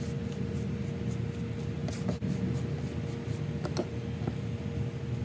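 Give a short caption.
Tint brush stroking and dabbing bleach mixture onto wet hair bundles: faint scraping and soft clicks over a steady machine hum with one constant tone.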